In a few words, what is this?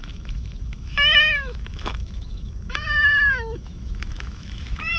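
cat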